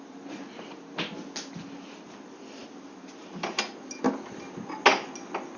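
A few scattered sharp clicks and light knocks, the loudest about three and a half seconds in, over a faint steady hum.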